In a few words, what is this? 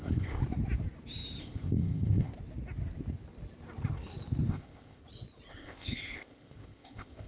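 gull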